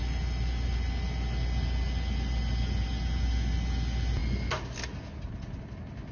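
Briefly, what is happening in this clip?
A refrigeration condensing unit running steadily with a low hum, its compressor pumping the R-404A suction side down to about zero pounds with the low-pressure switch jumped out, which the technician takes for low refrigerant or a pump-down.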